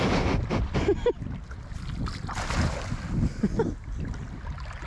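Shallow creek water sloshing and splashing in uneven surges around wading feet, with wind buffeting the microphone.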